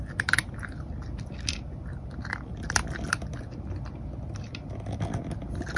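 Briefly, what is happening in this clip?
A cat eating from a shallow dish: chewing, with many small irregular clicks and smacks as it bites and takes up the food.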